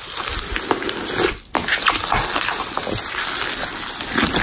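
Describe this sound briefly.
Hands squishing and kneading a large mass of glossy slime mixed with foam beads, giving irregular sticky pops, squelches and crackles.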